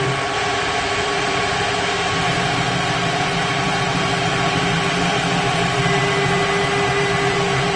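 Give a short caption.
CNC mill spindle turning a 1 mm end mill to engrave text into 4140 alloy steel under a coolant spray, at a deliberately slow feed so as not to break the tiny tool. It gives a steady whine over a hiss.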